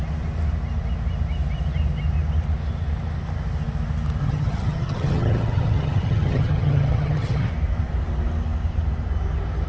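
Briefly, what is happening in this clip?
Steady low background rumble.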